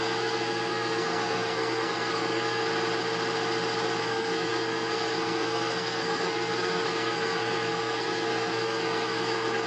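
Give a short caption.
Benchtop metal lathe running with a steady whine from its motor and drive.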